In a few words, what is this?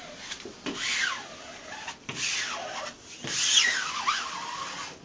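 squeegee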